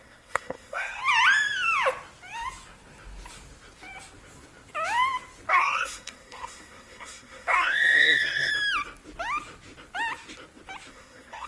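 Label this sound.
puppy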